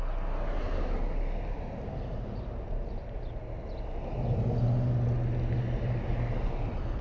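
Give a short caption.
City street traffic heard from a car: passing vehicles swell by one after another with a low engine hum, over steady road noise.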